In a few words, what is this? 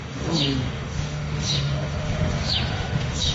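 bird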